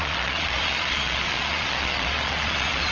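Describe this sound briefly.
A vehicle engine hums low and steady.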